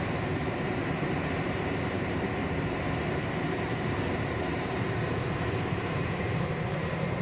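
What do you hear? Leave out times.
John Deere 9230 four-wheel-drive tractor running steadily under load, heard from inside the cab as it pulls a Flexi-Coil air drill.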